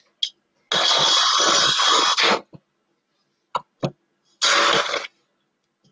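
Metal spoon stirring and scraping a very thick cake batter around a stainless steel mixing bowl, in three bursts of scraping, the middle one the longest at over a second, with a few short clicks of spoon against bowl and silence between.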